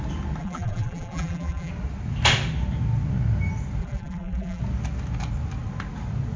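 Two cats eating dry kibble from a plastic bowl: scattered small crunches and clicks, with one sharper click about two seconds in, over a low steady hum.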